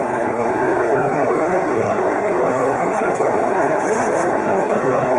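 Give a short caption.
Steady hum and hiss inside an Odakyu Romancecar VSE standing still at a station platform. The train's equipment or ventilation is running, with no running or wheel sounds.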